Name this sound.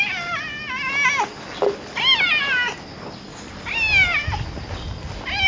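cat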